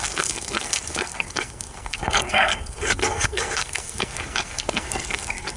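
Close-miked eating sounds of a person chewing spicy cheese-and-corn noodles: a dense string of short wet smacks and clicks from the mouth.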